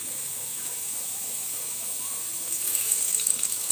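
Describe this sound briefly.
Sliced onions sizzling in hot oil in a nonstick pan: a steady hiss that grows louder.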